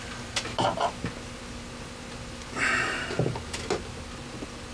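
Sharp metal clicks and a brief scraping rattle as a steel cotter pin is worked through a tight hole in a Victor 77 gumball vending mechanism with pliers: a few clicks in the first second or so, a short scrape about three seconds in, then two more clicks.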